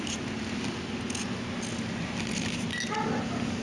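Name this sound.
puppy claws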